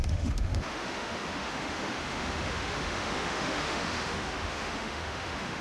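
Waves washing on a shore: a steady wash of surf that swells slightly and eases off. It follows about a second of loud, low rumbling with crackles that cuts off suddenly.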